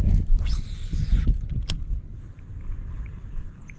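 A cast with a baitcasting reel: the spool hisses briefly as line pays out about a second in, then a single sharp click near two seconds. Wind rumble on the microphone underneath.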